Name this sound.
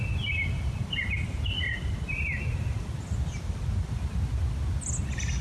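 birds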